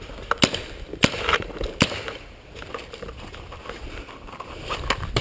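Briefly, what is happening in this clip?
Paintball markers firing sharp single pops, about seven in all.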